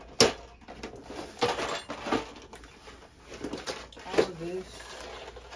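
Clatter and knocks of plastic storage drawer units and bagged stock being moved around by hand, a handful of sharp knocks with the loudest about half a second in.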